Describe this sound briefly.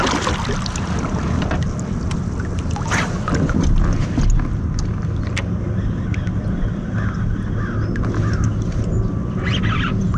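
Kayak paddle strokes.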